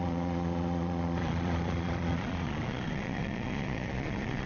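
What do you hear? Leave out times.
Piper PA-28 light aircraft's piston engine and propeller droning steadily, heard inside the cabin.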